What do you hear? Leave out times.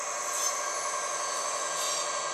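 Piko model of an ÖBB class 2016 'Hercules' diesel locomotive, its ESU LokSound HiFi decoder playing a diesel engine running sound through a passive radiator speaker, with a steady whine over the engine note. It gets louder as the locomotive approaches and passes, along with the model's wheels running on the track.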